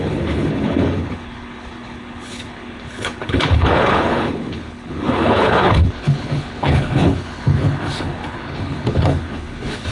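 Wooden drawers sliding on metal ball-bearing drawer slides, with two rushing runs of the slides. A few sharp knocks and clicks follow in the second half as the drawers are pushed home and fitted.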